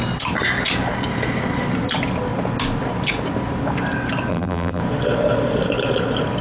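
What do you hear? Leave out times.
Close-up mouth sounds of a person eating chocolate cake and sipping iced Americano from a glass: chewing and swallowing.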